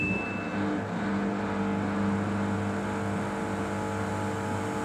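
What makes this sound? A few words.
washing machine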